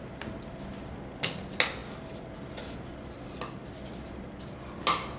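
Oiled hands working a ball of besan (gram-flour) dough on a plate, wiping the stuck dough off the fingers, with about six short knocks and clinks of the plate. The loudest comes near the end and rings briefly.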